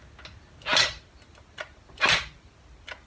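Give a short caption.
Cordless impact driver running in four short rattling bursts as it works screws loose on a BSA A70 engine case. About six short sharp clicks follow.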